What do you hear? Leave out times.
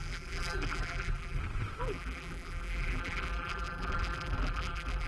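Skis hissing and scraping over groomed snow during a downhill run, with wind rumbling on the camera's microphone.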